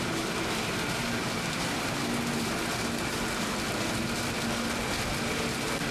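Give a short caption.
Steady hiss of water running over a large decorative water wheel, mixed with the even low hubbub of a big indoor hall.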